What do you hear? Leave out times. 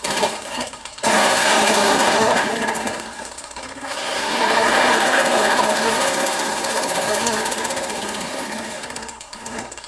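A gouge cutting into a spinning hackberry bowl blank on a wood lathe while the inside is hollowed out: a continuous rough shearing noise of the tool taking off shavings. It is broken by several short pauses as the tool is drawn back between cuts.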